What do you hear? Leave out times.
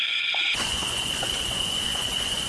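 Spliced nature-sound soundtrack that cuts abruptly between segments.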